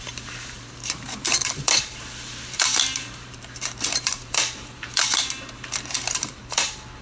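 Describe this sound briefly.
Minolta SR-1 mechanical 35 mm SLR being worked by hand.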